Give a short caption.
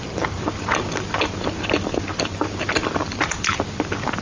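Close-up biting and chewing of fried skewers: irregular crunches.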